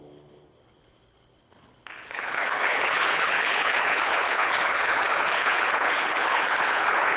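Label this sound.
applause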